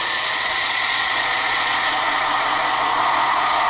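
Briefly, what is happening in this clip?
Belt sander running with a steady hum while a welded stainless-steel sheet-metal dome is pressed against its belt at the contact wheel, grinding off the oversized material at the welded corners.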